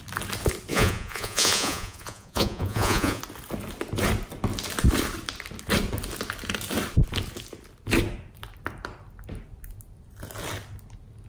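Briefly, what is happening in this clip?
Fluffy slime with beads mixed in, being stretched, folded and squeezed by hand.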